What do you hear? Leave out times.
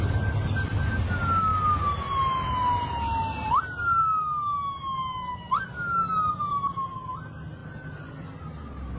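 Vehicle siren wailing in repeated falling sweeps.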